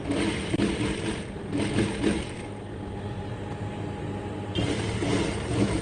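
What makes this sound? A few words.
sewing machine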